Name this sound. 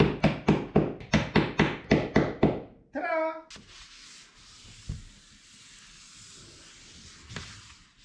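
woodworking hand tool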